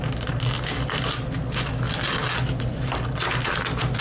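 A paintbrush scrubbing over a sketchbook's paper, and the paper rustling as the page is handled: an irregular run of short, scratchy, crinkling noises.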